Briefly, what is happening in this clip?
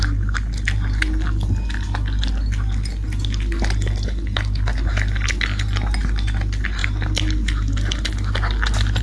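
Shih Tzu eating dry kibble: a steady run of irregular crisp crunches and chewing as the pieces are bitten.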